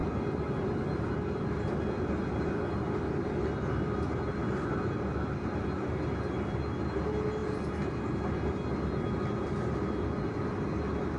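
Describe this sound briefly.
Train running steadily at speed, a continuous rumble of wheels on rail heard from the driver's cab, with no changes or knocks.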